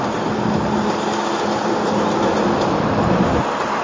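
Steady wind rushing on the microphone, with the low hum of a vehicle on the road that fades out about three and a half seconds in.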